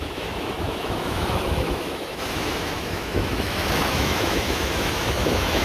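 Small waves breaking and washing over a shore of rounded cobblestones, with strong wind buffeting the microphone in a heavy, gusty rumble.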